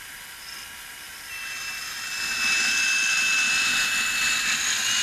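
Radio-controlled scale model Liebherr L576 wheel loader driving past, its electric drive giving a steady high whine with a hiss that grows louder about two and a half seconds in as it comes close.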